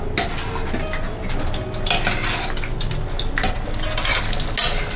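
Metal spoon stirring and scraping in a cooking pan, with irregular clinks against the pan and one sharper knock near the end.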